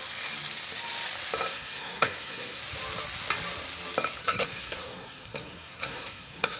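Steel spatula scraping and clinking against a stainless steel pan as fried potato, brinjal and flat bean pieces are scooped out into a steel bowl, with irregular sharp knocks every half second or so. Underneath runs a steady hiss of the still-sizzling oil.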